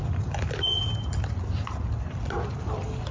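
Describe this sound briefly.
Pit bull chewing and crunching a whole raw chicken, with scattered wet bites and crunches over a steady low rumble.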